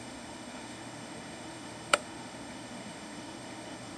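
Steady low hum and hiss of room noise, broken by a single short, sharp click about two seconds in.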